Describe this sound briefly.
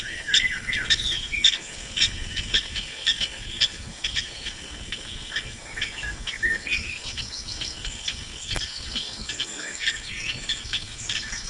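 A busy night chorus of high calls: quick chirps, whistled notes that sweep downward, and long held high tones.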